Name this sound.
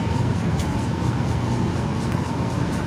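cicada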